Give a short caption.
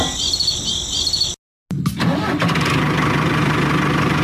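Tractor engine sound running steadily.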